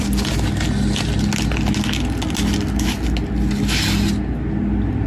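Small plastic bag of incense sticks crinkling and clicking as it is handled, then a short sniff about three and a half seconds in as the sticks are smelled.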